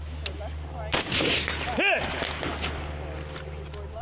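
A single rifle shot from a scoped AR-15-style rifle about a second in, with a trailing echo. A short pitched sound that rises then falls follows about a second after the shot.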